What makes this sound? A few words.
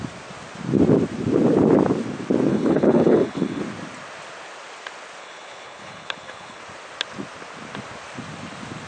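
rustling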